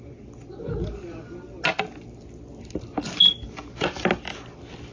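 Slime-covered tennis racket handled against a table: a dull thump about a second in, then about half a dozen sharp clicks and taps.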